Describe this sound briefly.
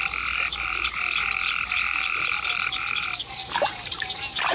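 Night chorus of swamp frogs: a steady high-pitched trill runs throughout.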